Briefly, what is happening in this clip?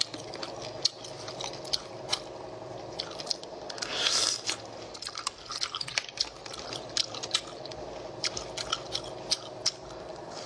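Close-up eating sounds of a person biting and sucking braised abalone off the shell: rapid wet clicks and smacks of chewing.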